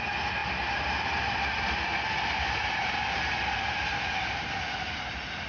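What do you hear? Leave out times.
Union Pacific double-stack container train passing at speed.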